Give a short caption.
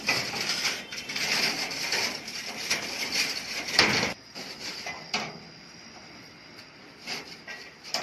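Handling noise from plastic-wrapped machine crates being wrapped and shifted by hand: irregular crackling, scraping and knocking.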